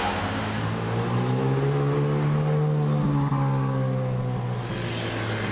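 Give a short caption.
Cars driving past one after another, their engines accelerating and easing off.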